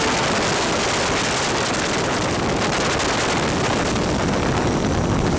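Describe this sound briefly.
Onboard sound of a 250cc two-stroke superkart engine at racing speed.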